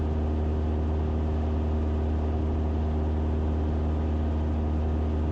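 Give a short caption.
Light aircraft's engine and propeller droning steadily in flight, heard from inside the cabin: a strong low hum with a stack of steady tones above it, holding constant throughout.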